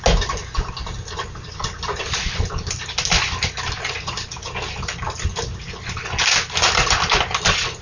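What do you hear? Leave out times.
Tofu sizzling steadily under the lid of an electric skillet.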